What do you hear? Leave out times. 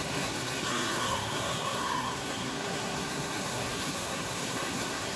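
Rushing water of a small waterfall and a fast creek pouring over rock ledges.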